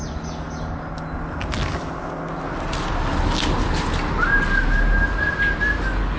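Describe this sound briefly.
Outdoor field sound from a handheld camera: a low rumble of wind on the microphone, with scattered footsteps and handling clicks.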